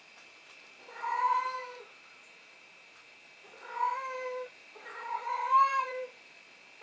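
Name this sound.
cat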